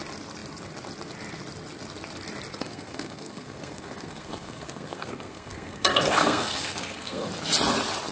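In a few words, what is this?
stirring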